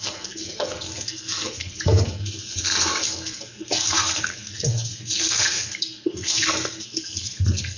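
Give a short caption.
Tap water running into a sink while a coarse canister-filter foam sponge is rinsed and squeezed under the stream, with irregular splashing surges as the water hits the sponge and hands.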